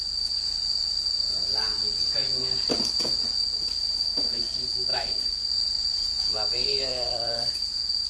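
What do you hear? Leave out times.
A steady, high-pitched whine that holds one pitch throughout.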